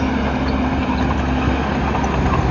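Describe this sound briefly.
Crawler bulldozer's diesel engine running steadily as it pushes and levels soil.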